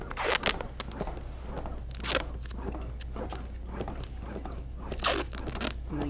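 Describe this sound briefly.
Plastic medical packaging and IV tubing crinkling and rustling in several short bursts as IV supplies are handled.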